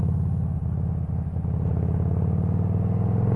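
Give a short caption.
Yamaha V-Star 1300's V-twin engine heard from the rider's seat.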